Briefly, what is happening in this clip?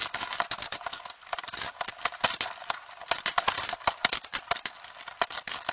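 Plastic Lego bricks clicking and clattering as they are pressed together, pulled apart and sorted, a fast, dense run of small clicks, sped up.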